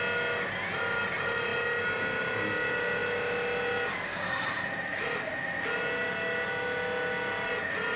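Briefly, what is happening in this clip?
Electric hydraulic pump of a LESU 1/14 metal RC wheeled excavator (Aoue ET30H) whining steadily under load, its pitch shifting at several points as the arm and tilting bucket are moved.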